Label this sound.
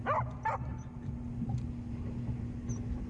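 dog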